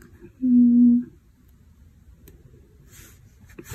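A woman's short closed-mouth hum, one steady note lasting under a second, followed by near quiet with a faint tick and a brief soft scrape.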